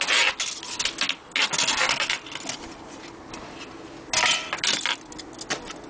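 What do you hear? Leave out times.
Metal grandfather-clock parts clinking and jangling in irregular clusters as they are handled.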